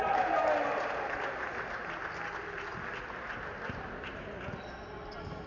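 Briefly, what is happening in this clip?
A basketball bouncing on an indoor court, with players' and spectators' voices echoing in a large gym.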